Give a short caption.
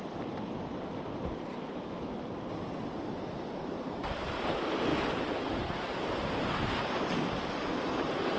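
Whitewater rapids rushing and splashing around a kayak, heard up close at water level with spray hitting the microphone.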